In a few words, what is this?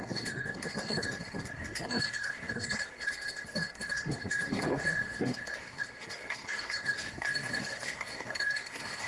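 dog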